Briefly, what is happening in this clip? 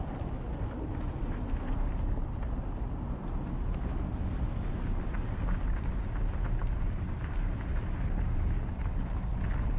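Wind buffeting the microphone of a moving mountain biker's camera, over mountain bike tyres rolling on dirt and gravel, with scattered small clicks and rattles.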